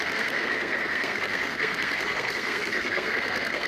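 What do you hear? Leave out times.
Toy LEGO train's electric motor and gears whirring at speed, with a fast continuous clatter of plastic wheels on the track, heard from on board the train.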